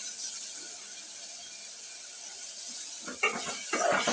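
Soaked moong dal sizzling as it fries in oil and tomato masala in a metal pot. About three seconds in, a slotted metal spatula starts scraping and stirring against the pot.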